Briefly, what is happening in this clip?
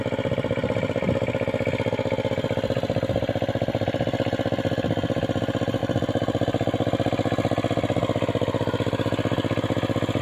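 Walk-behind power tiller's single-cylinder diesel engine running steadily while its steel cage wheels work through flooded paddy mud.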